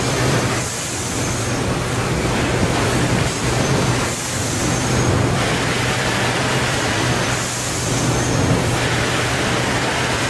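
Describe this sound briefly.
Automated bag-packaging and conveyor line running: a steady machine hum under a constant whir.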